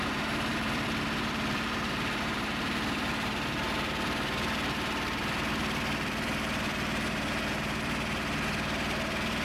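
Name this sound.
tractor engine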